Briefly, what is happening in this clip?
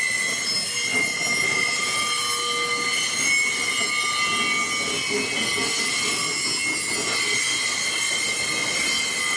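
Loaded gypsum hopper wagons of a narrow-gauge freight train rolling slowly past, steel wheels squealing with several steady high-pitched tones over a continuous rumble.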